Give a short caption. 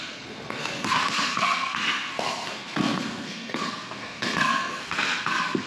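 Pickleball rally.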